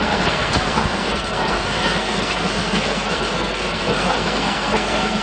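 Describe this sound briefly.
Coaches of a steam-hauled passenger train rolling past on the nearby track as the train pulls away, a steady rolling rail noise.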